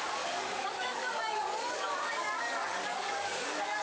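Artificial pool waterfall pouring steadily beside a rock cave, with many overlapping voices and children's shouts from the crowded pool over the rush of water.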